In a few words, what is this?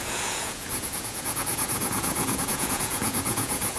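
coloring on paper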